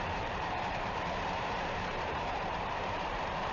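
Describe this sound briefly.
Electric freight train of covered wagons passing close by at speed.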